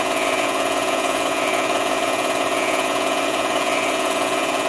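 8mm film projector running: a steady mechanical whir with a fine, even rattle from the film advance.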